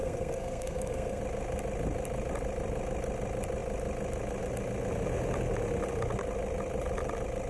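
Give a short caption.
A vehicle engine running steadily at low speed, its pitch shifting a little now and then.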